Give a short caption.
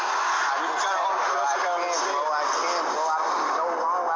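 Men's voices talking back and forth, heard through a police body camera's thin, band-limited audio.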